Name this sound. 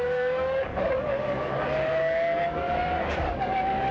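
rally car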